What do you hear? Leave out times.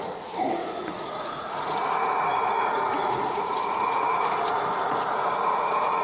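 A chorus of howler monkeys howling in long swelling and fading waves, over a steady high buzz of insects.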